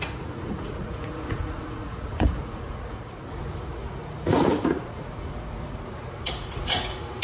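Metal clicks and a short rattle as a rear disc brake caliper is handled and fitted over the rotor onto its bracket. One sharp click comes about two seconds in, a brief rattle near the middle, and three clicks about half a second apart near the end.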